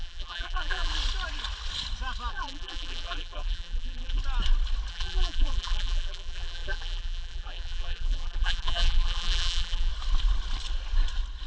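Several people's voices calling and shouting, not clearly worded, over a steady low rumble.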